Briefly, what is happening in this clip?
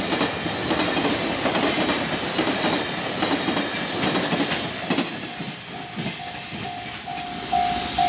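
Long container freight trains passing at speed, the wagons' wheels beating out a rhythmic clickety-clack over the rail joints.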